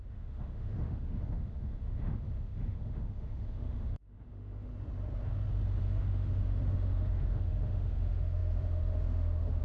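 Motorcycle on the move: the BMW R 1250 GS Adventure's boxer-twin engine runs at a steady pace, mixed with wind noise. The sound fades in, cuts out for an instant about three and a half seconds in, and then comes back up and holds steady.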